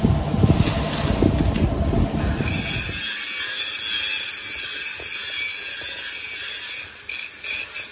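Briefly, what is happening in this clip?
Metalworking noise.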